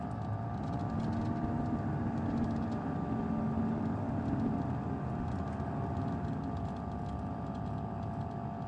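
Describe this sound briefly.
Caterpillar C13 diesel engine of an MCI D4500CL coach, heard from inside the bus, pulling under load with a high whine over its rumble.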